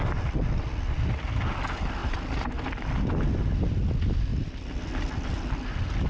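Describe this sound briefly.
Wind buffeting the microphone over the noise of a mountain bike rolling down a dirt trail, with short knocks and rattles scattered through.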